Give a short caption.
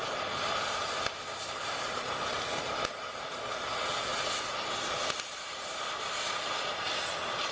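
Oxy-fuel cutting torch running with a loud, steady hiss as it cuts through the steel flange of a heavy truck axle's wheel hub.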